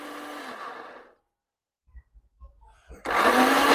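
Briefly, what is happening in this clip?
Countertop blender grinding soaked beans into a thick akara batter made with little water, run in two pulses.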